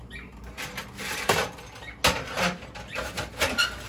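Aluminium ice tray being taken out of an old Chevrolet refrigerator's freezer compartment: a series of clicks, scrapes and knocks, the sharpest knock about two seconds in.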